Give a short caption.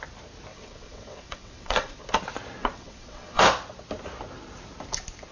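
Plastic clicks, knocks and light rattles from a Timex Sinclair 2068 computer's case and hinged cartridge-port door being handled and worked open by hand.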